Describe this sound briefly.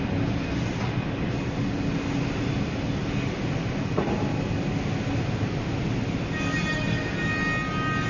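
Steady mechanical noise of a CNC panel saw in operation.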